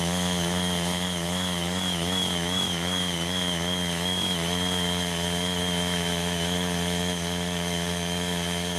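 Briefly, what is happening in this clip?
Small engine of a Ching Yee mini power tiller running steadily as its rotary tines till loose soil, its pitch wavering slightly with the load.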